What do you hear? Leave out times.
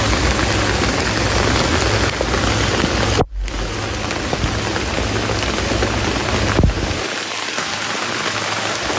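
Steady rain falling, a dense, even hiss throughout.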